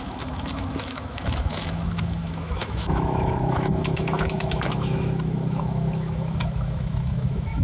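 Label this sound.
car engine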